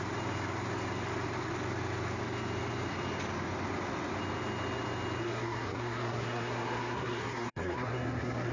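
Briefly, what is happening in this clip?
Potain Evy 30-23 self-erecting tower crane's three-phase electric drives running steadily as the crane unfolds its mast and jib.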